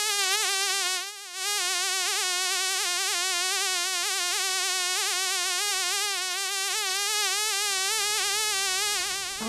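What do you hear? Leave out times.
A fly's wings buzzing close up: a steady, high buzz that wavers slightly in pitch.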